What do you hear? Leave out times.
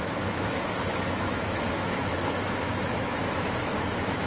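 River water rushing over rocks and small cascades in a rocky gorge, a steady churning rush.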